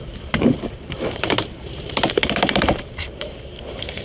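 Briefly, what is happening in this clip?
Sporadic sharp pops and taps of airsoft gunfire and pellet hits in an ongoing skirmish.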